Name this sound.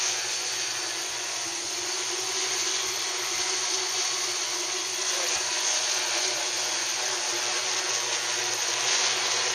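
drone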